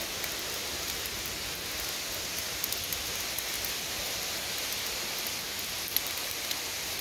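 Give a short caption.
Small kindling fire of dry twigs crackling, a steady hiss with scattered faint pops.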